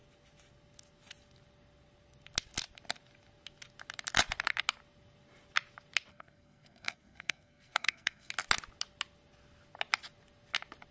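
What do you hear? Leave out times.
A Kinder Joy plastic egg being pulled apart and its thin peel-off seal torn off the cup: bursts of plastic crackling, tearing and small clicks.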